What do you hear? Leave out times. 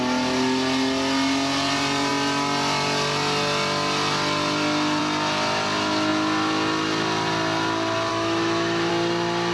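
BMW M3 Competition's twin-turbo straight-six, breathing through a Scorpion downpipe and cat-back exhaust, doing a full-throttle power run on a rolling-road dyno.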